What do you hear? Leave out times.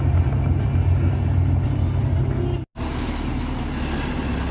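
Hino 500 concrete mixer truck's diesel engine running steadily with a deep low rumble.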